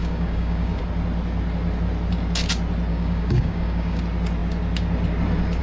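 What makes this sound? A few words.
tape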